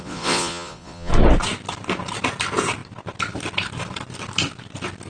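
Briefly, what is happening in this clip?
Two people eating rice and egg curry by hand: chewing, lip smacking and fingers squelching through wet rice, a steady run of small clicks.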